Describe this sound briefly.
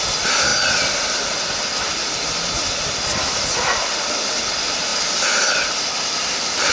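C11 steam tank locomotive standing with steam up: a steady hiss.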